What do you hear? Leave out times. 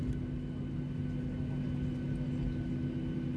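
Cabin noise inside a taxiing Boeing 737-600: its CFM56-7B engines at taxi idle, a steady hum with several steady tones.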